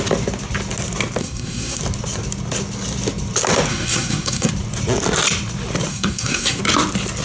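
Cardboard retail box being handled and opened by hand: rustling and scraping of the box flaps, with a few sharp clicks, the loudest about three and a half seconds in.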